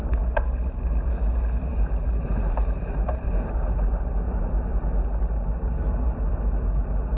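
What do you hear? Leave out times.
Steady wind rumble on a bike-mounted action camera's microphone, with road noise from riding along a highway. A few light, sharp ticks are scattered through it.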